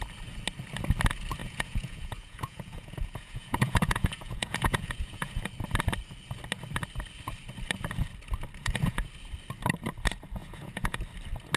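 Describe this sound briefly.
Mountain bike ridden fast over dirt singletrack: a continuous dense rattling and knocking of the bike over the rough trail, with wind rumbling on the microphone.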